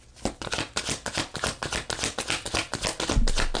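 A deck of tarot cards shuffled by hand: a quick, irregular run of card clicks and flicks that starts about half a second in.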